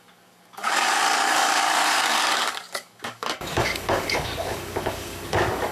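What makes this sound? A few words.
sewing machine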